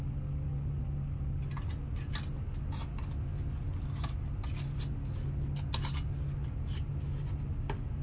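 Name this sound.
jar lids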